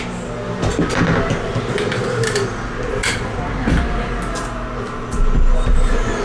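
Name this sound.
handling noise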